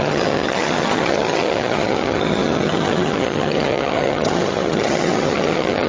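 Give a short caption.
Hand pelota rally.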